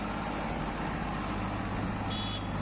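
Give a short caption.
Farm tractor's diesel engine running steadily under load while hauling a loaded trolley through mud.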